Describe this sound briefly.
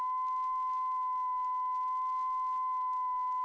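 Steady sine test tone from the maximum-level band of a 1988 Electrecord stereo test LP, played back from the vinyl.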